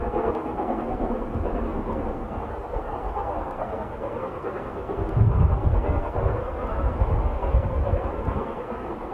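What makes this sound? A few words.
steam train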